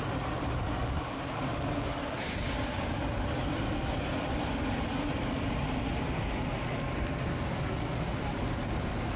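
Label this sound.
street traffic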